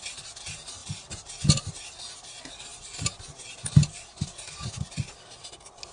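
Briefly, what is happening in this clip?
Cotton crochet thread being wound around a plastic tassel maker: faint rubbing and handling noise, with a few light knocks.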